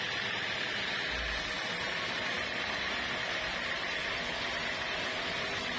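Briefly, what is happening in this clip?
Homemade band sawmill running steadily, its blade cutting lengthwise through a squared beam of waru gombong wood.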